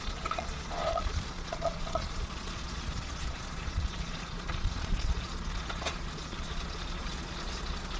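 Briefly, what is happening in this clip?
Sliced smoked sausages frying in a pan, with canned chili con carne being scraped in and stirred.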